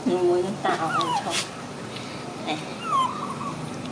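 Young macaques giving short, high-pitched whimpering squeaks that slide down in pitch, in two bouts about two seconds apart.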